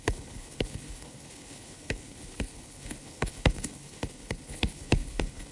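Stylus tip tapping on a tablet's glass screen while handwriting an equation: a run of irregular light clicks, a few per second.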